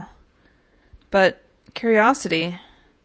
Speech > Solo speech
“Wrong Door” (suspense / thriller / supernatural)
Suggests a dangerous choice with unknown consequences—great for horror games or escape-room vibes.
suspense, thriller, forbidden, Script